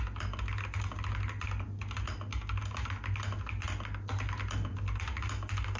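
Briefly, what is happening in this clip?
Typing on an Akko SPR75 spring-mounted mechanical keyboard with lubed Wuque Studio Morandi switches, an FR4 plate and ABS doubleshot MDA-profile keycaps.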